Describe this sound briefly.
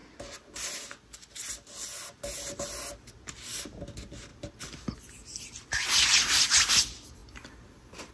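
Origami paper being handled and folded by hand: soft rustles and crinkles as it is creased.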